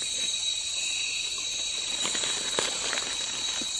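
Steady, high-pitched chorus of night insects trilling, with a few faint clicks of stones being set on stacked stones a little past halfway.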